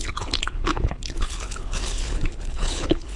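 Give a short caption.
Ice being bitten and crunched between the teeth close to a clip-on microphone: a dense, unbroken run of irregular sharp crunches and crackles.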